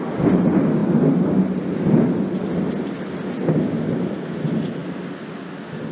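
Thunderstorm sound bed: steady rain with low rolling thunder, the rumble easing off gradually in the second half.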